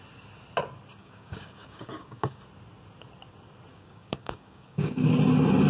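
A few sharp clicks over near-quiet, then an electric guitar (Telecaster-style) starts playing loudly about four and a half seconds in.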